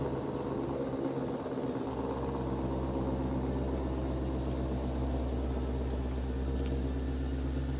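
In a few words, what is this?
car engine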